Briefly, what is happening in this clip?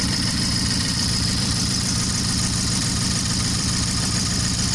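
Turbocharged Saturn Sky Redline engine idling steadily on six-month-old pump E85, just fired for the first time of the season. A thin, steady high whine rides over it: the turbo spinning.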